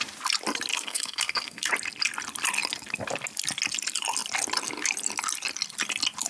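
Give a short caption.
A person slurping and chewing soupy malatang noodles: wet slurps and mouth smacks.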